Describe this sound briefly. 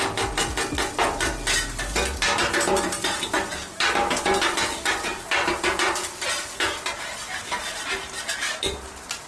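Metal spatula and fork rapidly chopping and tapping on a hot flat-top griddle as egg is chopped and mixed into fried rice, over a steady sizzle of frying food.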